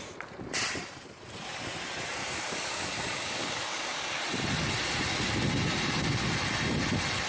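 Pressure-washer foam wand spraying the steel track of a bulldozer: a sudden burst as the trigger opens about half a second in, then a steady hiss of spray. The hiss grows louder and fuller about four and a half seconds in.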